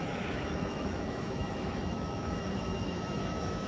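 Steady jet aircraft engine noise: a constant rush with a thin high whine running through it.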